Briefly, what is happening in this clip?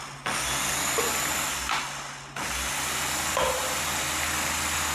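Small press-top blender motor running as it blends a green smoothie, a steady whirr of blades churning fruit and water. It pauses briefly several times as the top is let up and pressed again, with a few knocks of the jar and lid.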